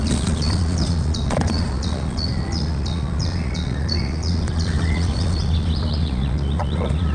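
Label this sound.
bird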